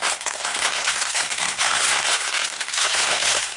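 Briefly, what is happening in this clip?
Clear plastic bags of diamond-painting drills crinkling as the strip of bags is handled and unrolled, a continuous irregular crackle.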